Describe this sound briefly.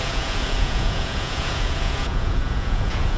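A large fire in baled waste burning while firefighters' hoses spray it.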